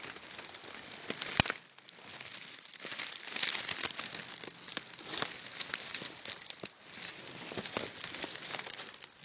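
Dry fern fronds and dead leaves crackling and rustling as they are pushed through and pressed aside, with one sharp crack about one and a half seconds in.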